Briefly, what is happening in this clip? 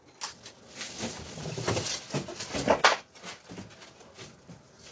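Irregular knocks, bumps and clatters from a Dometic compact DC fridge being handled: its door swung and shut, the unit shifted about in its plastic wrap and cardboard box on a hand trolley.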